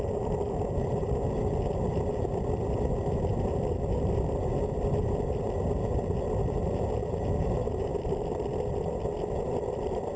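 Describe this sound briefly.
Wind rushing over the microphone of a road bike's handlebar-mounted camera on a fast descent: a loud, steady rumble.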